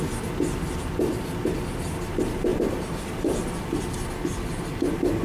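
Dry-erase marker writing on a whiteboard: a dozen or so short, irregularly spaced strokes as a word is written out.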